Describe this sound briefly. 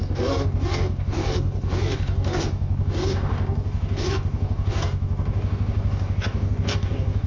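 Kawasaki Prairie 300 ATV's single-cylinder four-stroke engine idling steadily.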